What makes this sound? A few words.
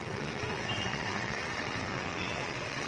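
vehicle horn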